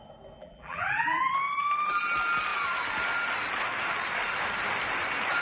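A game-show siren winds up about half a second in, rising in pitch and levelling off, marking the end of the contestants' answer time. It then fades into a steady noisy wash that lasts to the end.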